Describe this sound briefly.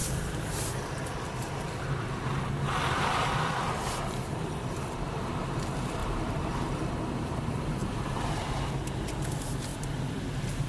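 Car driving downhill, heard from inside the cabin: a steady low rumble of engine and tyres on the road.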